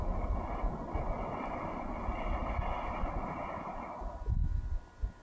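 A long, steady breath blown onto a spark caught in a piece of charred wood, ending about four seconds in, with low thumps of handling underneath.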